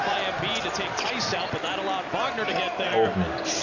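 Basketball game broadcast audio: a ball being dribbled on the hardwood court during live play, with a commentator's voice in the background.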